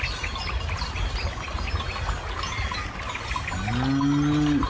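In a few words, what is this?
cow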